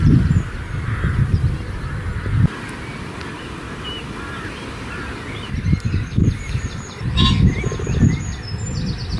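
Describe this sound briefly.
Outdoor birdsong and calls: geese honking over farmland.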